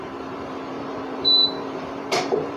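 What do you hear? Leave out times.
Electric cooktop's control panel giving seven short high beeps as its buttons are pressed.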